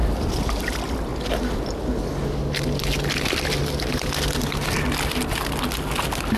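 Water splashing and dripping as a fishing keepnet holding caught fish is handled and lifted out of the river, with crackling mesh and rustling. The handling is quiet at first, then turns into dense splashes and clicks from about two seconds in, loudest about three seconds in.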